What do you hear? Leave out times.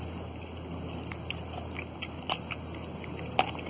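Doberman chewing soft white meat out of a halved young coconut: faint, irregular clicks and crunches.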